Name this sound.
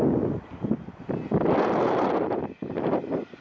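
wind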